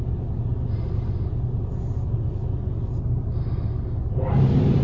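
Christ rollover car wash gantry heard from inside the car cabin: a steady low machinery rumble that grows louder about four and a half seconds in, turning into a broad rushing noise as the gantry passes over the windscreen.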